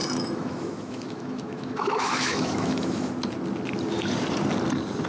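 Water splashing as a hooked pink salmon thrashes at the surface beside a kayak, in two bouts: one right at the start and another about two seconds in. A short knock sounds near the end.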